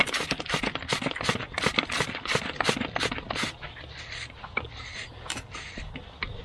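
Grease gun being handled and fitted together: a quick run of metal scrapes and clicks for the first few seconds, then fainter, scattered clicks.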